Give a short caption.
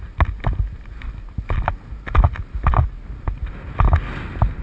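A horse's hoofbeats on grass.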